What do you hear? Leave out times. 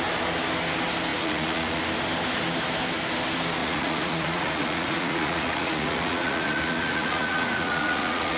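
ATR-72 twin turboprop engines running steadily as the airliner taxis after landing, heard through terminal window glass: a constant drone with several steady low hums.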